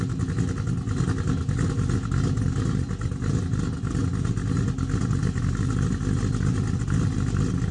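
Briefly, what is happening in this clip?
Cammed GMC Yukon Denali 6.0 L V8 with long-tube headers and Carven mufflers, running a 228/228 cam with no tune.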